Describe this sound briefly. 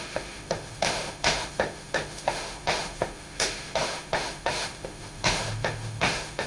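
Palette knife mixing oil paint on a smooth surface.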